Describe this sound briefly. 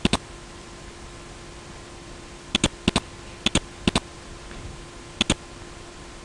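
Computer keyboard keystrokes: about ten short, sharp clicks, some in quick pairs, at an irregular typing pace as a search phrase is typed, over a faint steady hum.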